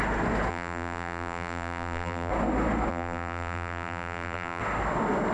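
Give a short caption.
Outdoor city traffic noise.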